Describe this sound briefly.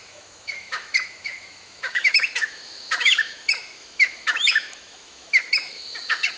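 Cheer pheasants calling: dozens of short, sharp calls in quick, irregular succession, many falling in pitch, with a steady high hiss underneath.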